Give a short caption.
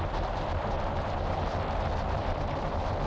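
Steady wind rushing and buffeting over the microphone of a camera mounted on the hood of a moving car, with the low drone of tyres and engine underneath.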